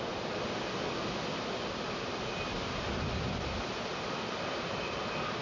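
Four Progress D-18T turbofan engines of an Antonov An-124-100M running as the freighter rolls on the ground after landing: a steady jet roar with a faint high whine. A low rumble swells briefly about three seconds in.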